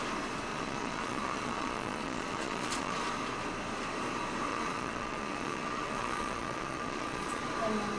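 Steady background hum of room noise with a thin, steady whine running through it, and a few faint clicks.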